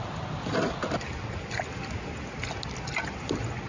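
Scattered small crackles and knocks over a low steady rumble, with one sharp click near the end: a wood fire crackling in a fire pit while things are handled on a camp table.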